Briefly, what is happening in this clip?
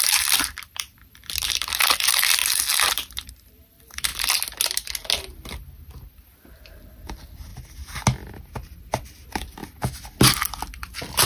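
Glue slime being handled.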